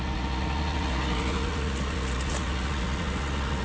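An engine idling steadily, a deep even hum with a regular pulse.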